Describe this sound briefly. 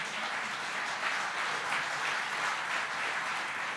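Audience applauding.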